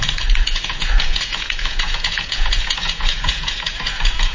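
Paintball markers firing nearby, a scattered series of sharp pops at irregular intervals.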